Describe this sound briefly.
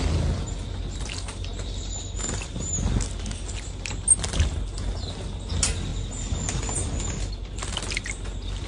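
Long-tailed tit and great tit bathing in a shallow bird bath: wings fluttering and flicking water, with a few short sharp splashes. Several brief, thin, high chirps come in between.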